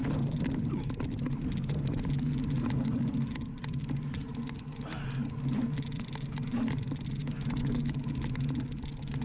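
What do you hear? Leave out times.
Mountain bike riding fast down a dirt singletrack: a steady rush of wind on the microphone with the rumble of the tyres and frequent knocks and rattles as the bike bounces over bumps.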